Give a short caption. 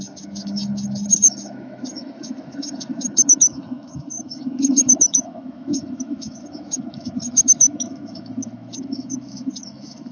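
Blue tit nestlings begging: runs of rapid, very high-pitched cheeps.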